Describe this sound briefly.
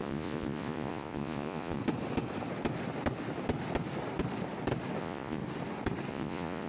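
Aerial fireworks going off in quick succession, a dense run of bangs and crackles.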